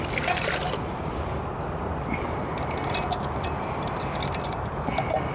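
Warm water poured from a small pot into a billy can of simmering chicken curry, with light metal clinks of pot and lid. A gas stove burner hisses steadily underneath.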